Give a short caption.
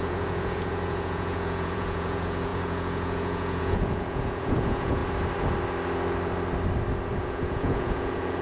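Electric motor of a workshop machine running with a steady hum, with occasional knocks and scrapes as work is handled at it.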